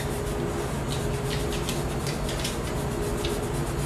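A damp paper towel dabbing and rubbing on a painted chalkboard, a string of short, faint scuffs as excess paint is wiped away.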